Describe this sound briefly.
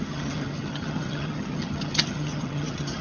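Plastic parts of a Transformers Optimus Prime action figure being handled during its transformation.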